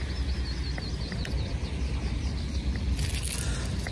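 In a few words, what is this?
bird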